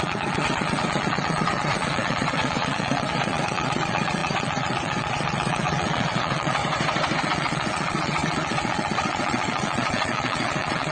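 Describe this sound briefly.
Small red farm tractor's single-cylinder diesel engine running steadily as it drives slowly over a rough track, its firing chugging evenly.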